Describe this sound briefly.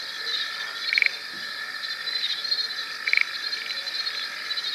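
A frog chorus.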